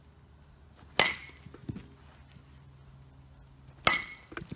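Rawlings Quattro baseball bat hitting soft-tossed baseballs twice, about three seconds apart. Each contact is a sharp crack with a brief high ping ringing after it.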